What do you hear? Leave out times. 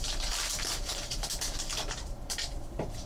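A trading-card pack wrapper being torn and crinkled, with cards rustling and flicking against each other as they are flipped through by hand.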